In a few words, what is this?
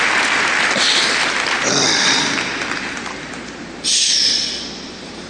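crowd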